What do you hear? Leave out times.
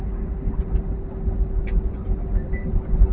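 Cabin noise of an Airbus A320-family airliner in its landing rollout.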